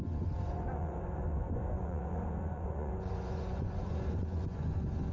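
A vehicle engine running steadily at low revs, with a constant, unchanging drone.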